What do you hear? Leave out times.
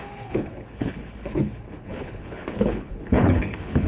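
Cardboard box and foam-wrapped chair parts being handled and lifted out: a run of irregular bumps and rustles.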